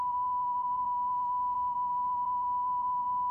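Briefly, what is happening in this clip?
Steady 1 kHz reference test tone that goes with SMPTE colour bars, one unbroken loud pure tone.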